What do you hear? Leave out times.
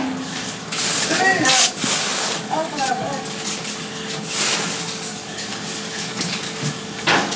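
Muffled voices of firefighters talking through breathing-apparatus face masks, broken by irregular short hisses and knocks, with a faint steady tone underneath.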